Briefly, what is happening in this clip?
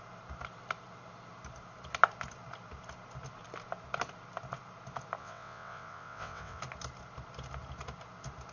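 Typing on a computer keyboard: irregular key clicks in quick runs broken by short pauses, over a faint steady hum.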